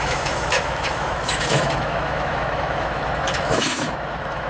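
Steel tie-down chains and binders clinking and rattling as they are undone, with a louder clatter about four seconds in, over the steady running of an idling Kenworth diesel semi truck.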